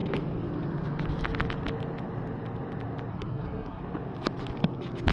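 Small water slaps and patters against the plastic hull of a kayak, with a few sharp clicks, over the steady low hum of a distant motorboat engine.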